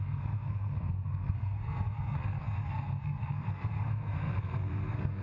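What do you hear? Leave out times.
A car's engine and road noise heard from inside the cabin at track speed: a steady, heavy low drone, with faint engine tones rising and falling as it accelerates and lifts through the corners.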